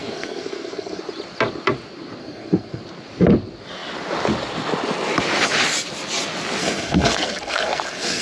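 Several sharp slaps on the water, the loudest two deep smacks about three and a half and six and a half seconds in, with kayak paddle splashing between them: a beaver slapping its tail on the water and a kayak paddle slapped flat on the surface in reply.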